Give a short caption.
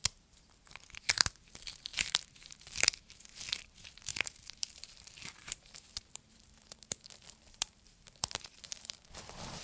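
Dry soap chunks crumbled between the fingers, giving sharp, scattered crisp cracks.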